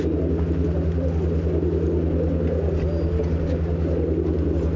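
Pigeons cooing in a loft over a steady, low mechanical hum with an even pulse.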